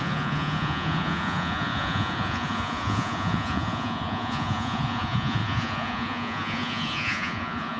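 Airbus A321neo's turbofan engines running at low taxi power as the jet rolls slowly along the runway, a steady, even rumble with a low hum, cutting in after a split-second silence at the start.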